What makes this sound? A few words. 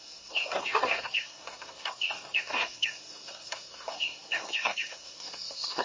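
birds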